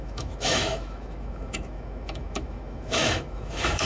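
Hands handling the plastic tool heads of a 3D printer as they are set onto the X-axis rods. There are two soft sliding rustles, one about a second in and one near the end, plus a few light clicks, with a sharper click at the very end.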